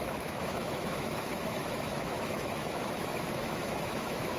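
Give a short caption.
Small creek waterfall pouring over rock and splashing into the pool below: a steady, even rush of water.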